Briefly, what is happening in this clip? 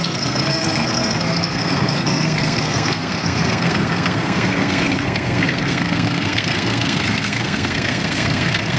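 Tracked armoured personnel carriers driving past at close range, their engines running and their tracks clattering over the dirt in a continuous loud mix.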